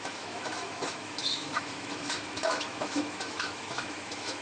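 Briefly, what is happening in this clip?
Chicken masala sizzling steadily in a large aluminium pot over a gas flame, with scattered light clicks and rustles as chopped coriander and mint are spread over it by hand.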